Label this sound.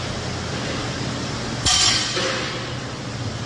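barbell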